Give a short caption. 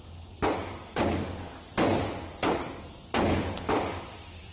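Rifle shots echoing in an indoor range: about fourteen sharp reports at uneven intervals, some in quick pairs. They come from a CZ Bren 805 rifle firing 55-grain 5.56 mm rounds one at a time, with shots from the neighbouring lane mixed in.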